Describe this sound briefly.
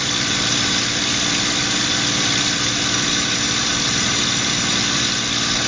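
P-51D Mustang's Packard Merlin V-12 engine and propeller heard from inside the cockpit in steady cruise flight: an even, unchanging drone with a hiss over it.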